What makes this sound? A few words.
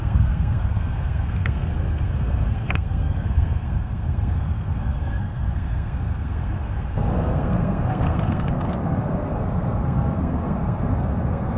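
airplane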